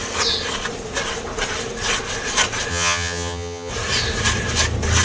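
Spatula stirring and scraping fine semolina and table oil in a glass bowl: faint, irregular rubbing strokes as the oil is worked into the dry grains.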